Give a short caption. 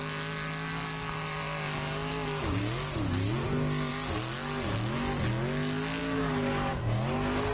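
Formula Offroad hill-climb buggy's engine revving hard and unevenly under full load as it climbs a steep dirt slope. The pitch surges up and drops back again and again as the throttle is worked and the tyres bite and spin.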